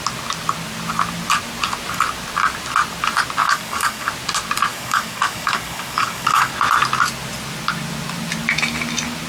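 Small screwdriver driving the screws back into the cover of a Wylex 15 A unfused piggyback plug: faint, irregular clicks, a couple to three a second, as the blade works in the screw heads and knocks the plug body.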